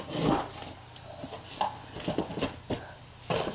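Handling noise as small objects are put back in place: a few knocks and scrapes, the loudest about three-quarters of half a second in and another just before the end.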